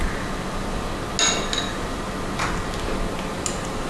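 A metal spoon clinking against a plate and bowl: one sharp, ringing clink about one and a half seconds in, then two fainter clicks.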